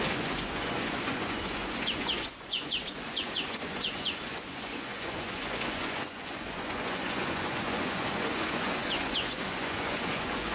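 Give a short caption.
Steady rain falling on leaves.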